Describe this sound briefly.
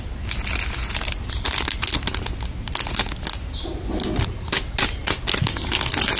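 Foil-lined candy wrapper being torn open and peeled off a candy lolly on a stick: a few sharp crackles.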